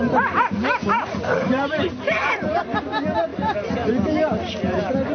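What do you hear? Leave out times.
Several people chatting and talking over one another, with a dog barking among the voices.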